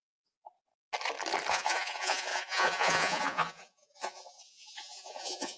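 A clear plastic packaging bag crinkling as it is handled and opened, with the paper instruction leaflet pulled out and unfolded. It starts about a second in and is loudest for the next few seconds, then drops to softer paper rustling with a couple of sharp crackles.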